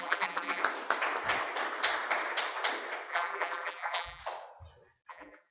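Audience applauding, dying away about four and a half seconds in, with a couple of low thumps near the end.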